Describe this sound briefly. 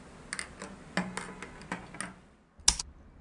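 Metal spoon clinking irregularly against a glass mug while stirring passion fruit into sparkling water, over a faint fizzing hiss.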